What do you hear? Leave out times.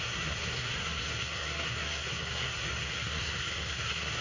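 Aircraft propeller engine running steadily in flight, a constant drone with rushing air noise.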